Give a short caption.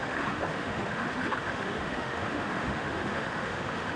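A shallow mountain stream flowing over granite rocks, a steady, gentle rushing of water.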